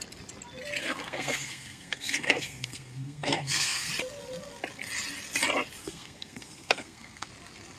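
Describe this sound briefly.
A spatula stirring and scraping chicken leg pieces in a sizzling spice gravy in an earthenware pot, in irregular strokes over a steady low sizzle.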